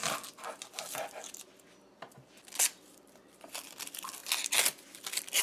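Dry, papery onion skin crackling and tearing as it is peeled off by hand, in irregular bursts, after a knife cuts through the end of the onion at the start.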